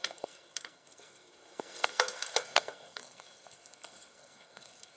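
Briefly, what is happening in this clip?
A cat eating boiled fish: faint chewing clicks.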